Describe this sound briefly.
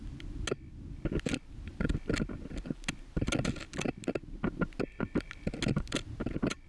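Home-made GoPro rig knocking and scraping against the borehole wall as it is lowered down the shaft: rapid irregular knocks and scrapes over a low rumble.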